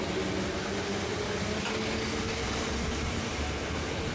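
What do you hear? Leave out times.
Sanyo 3000 series electric train running into the station with high-pitched wheel and brake squeal. After a cut, it pulls away with a traction-motor whine that slowly rises in pitch.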